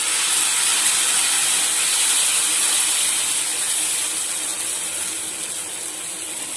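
Dosa batter of pearl millet and sorghum, with a little wheat flour, sizzling on a hot dosa tawa as it is poured and spread thin with a ladle. A steady hiss that slowly fades.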